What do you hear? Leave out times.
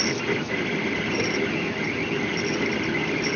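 Delta Rostock 3D printer's stepper motors running at high print speed, a steady high-pitched whine that swells and eases as the effector darts around, with faint rapid ticks over it.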